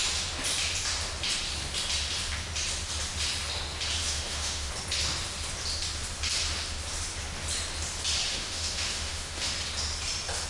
Unnamed Road, Crickhowell, UK - Inside the cave
Leaving a Sony PCM-A10 and some LOM MikroUSI's in a cave in the Brecon Beacons.